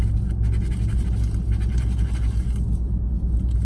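Steady low rumble inside a parked car's cabin, with faint scratching of a scratch-off lottery ticket being rubbed during the first couple of seconds.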